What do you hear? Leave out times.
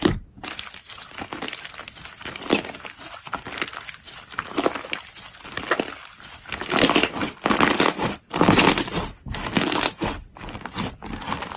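Hands squeezing and pressing white slime packed with foam beads.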